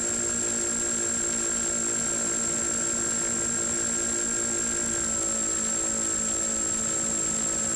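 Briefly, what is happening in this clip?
Twin electric motors and propellers of a Multiplex Twinstar 2 model plane in flight, picked up by an onboard microphone: a steady, loud droning whine with a slight pulsing, stepping down a little in pitch a few times. A constant high-pitched whine sits above it.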